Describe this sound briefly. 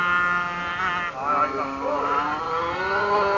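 Several radio-controlled off-road cars running on a dirt track, their motors whining and rising and falling in pitch, often overlapping, as they speed up and slow down through the course.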